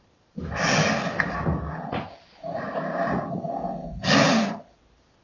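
Breathy non-speech vocal sounds and exhalations from a person, in two stretches of a second or more, the loudest a short burst of breath just before four and a half seconds in.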